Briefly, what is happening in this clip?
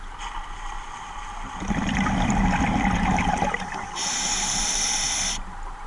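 A scuba diver breathing underwater through an open-circuit regulator.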